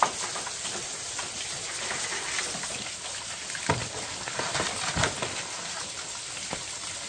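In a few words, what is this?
ambience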